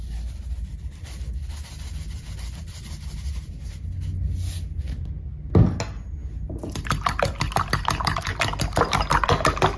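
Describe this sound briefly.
Seasoning ground over a bowl of raw eggs, a run of gritty clicks and scrapes.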